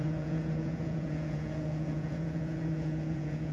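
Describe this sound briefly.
Tractor engine working steadily under load, driving a silage harvester that cuts and chops standing maize: a constant machine drone with a strong steady hum.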